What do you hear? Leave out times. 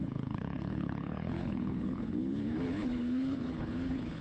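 A race vehicle's engine running hard, its pitch rising and falling again and again as it speeds up, shifts and slows.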